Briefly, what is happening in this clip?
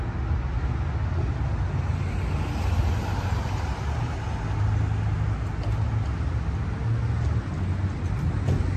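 Road traffic noise: a steady low rumble, with vehicles passing and swelling a few times.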